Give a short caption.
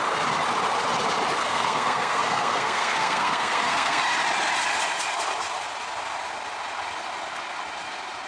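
An electric train approaching and passing at speed.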